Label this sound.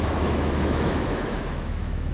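ocean surf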